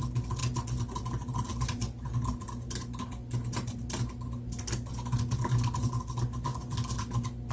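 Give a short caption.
Typing on a computer keyboard.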